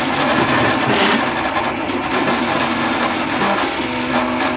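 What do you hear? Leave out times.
3D printer running a print: its stepper motors whir in short tones that shift in pitch and start and stop as the print head and bed move, over the steady hiss of the cooling fans.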